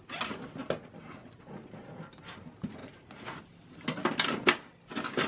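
Power supply cables rustling and their plastic connectors clicking as they are handled and plugged into a computer's optical drive power socket, with a run of sharper clicks about four and a half seconds in.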